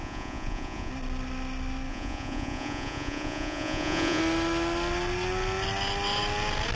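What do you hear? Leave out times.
Honda CBR600F4i inline-four engine heard from an onboard camera at track speed, over a steady rush of wind.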